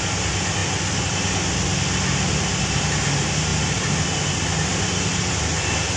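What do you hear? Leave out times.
Steady machinery noise: a constant low drone with a hiss above it, unchanging throughout.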